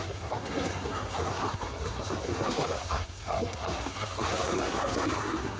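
Two dogs, a German shepherd and a Labrador, wading through a shallow irrigation canal, with irregular splashing and sloshing of water.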